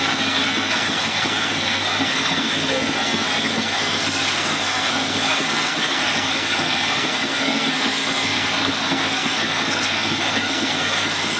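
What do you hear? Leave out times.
Band sawmill running steadily, its vertical blade cutting through logs and slabs.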